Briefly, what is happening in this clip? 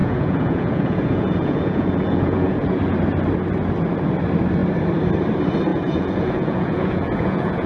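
Heavy-lift helicopter hovering low overhead with a long line slung beneath it, its rotor and engine making a loud, steady noise that echoes between tall buildings.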